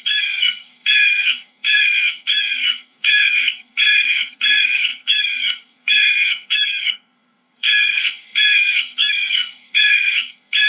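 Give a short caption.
Bald eagle calling.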